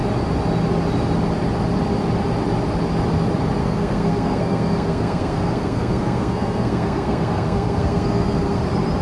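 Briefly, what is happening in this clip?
Steady low mechanical hum with a few held tones, unchanging throughout.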